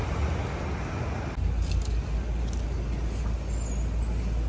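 City street traffic noise: a steady wash of passing cars and engines, with a deep rumble that gets stronger about one and a half seconds in.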